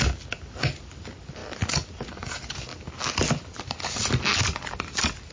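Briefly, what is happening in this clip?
Soft cubes being broken off a block and popped out of a thin clear plastic tray by hand, with irregular sharp crackling and tearing of the plastic and cubes.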